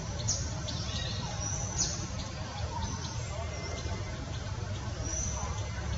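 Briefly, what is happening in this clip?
Outdoor ambience under trees: many short, high chirps and squeaks, scattered and irregular, with a few sharp clicks over a faint, steady low rumble.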